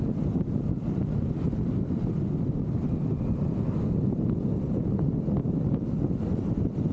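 Wind buffeting the microphone of a Vespa GTV 300 scooter at riding speed, with road and vehicle noise underneath: a steady, heavy low rumble that doesn't let up.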